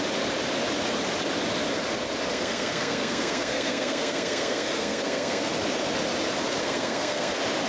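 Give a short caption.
Pacific Ocean surf washing onto the beach.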